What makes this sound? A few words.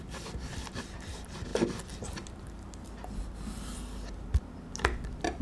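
frying food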